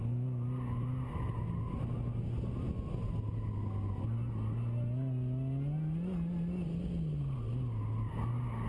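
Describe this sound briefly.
Supercharged Acura RSX Type S 2.0-litre four-cylinder engine, heard from the hood, revving up and down hard as the car is driven through an autocross course. The Jackson Racing supercharger whines along with the revs, and the tires squeal through the turns.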